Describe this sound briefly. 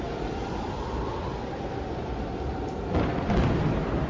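Steady heavy rain with rumbling thunder.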